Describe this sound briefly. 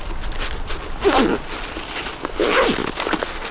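Zipper on a fabric camping-chair carry bag being pulled shut in about four short pulls, with the fabric rustling.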